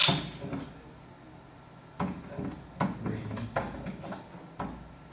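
Scattered knocks and clunks, about half a dozen, the loudest just after the start and the others spread over the next six seconds.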